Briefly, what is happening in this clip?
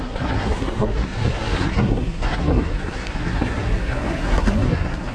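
Wind buffeting the microphone of a camera on a mountain bike riding down a dirt and leaf-litter woodland trail. The tyres roll over the ground and the bike gives frequent short knocks and rattles over bumps.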